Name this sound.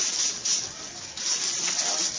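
packaging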